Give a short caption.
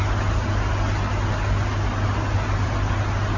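Steady loud background noise with a strong low hum and no distinct events.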